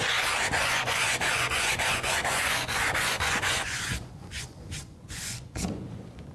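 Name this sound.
sanding block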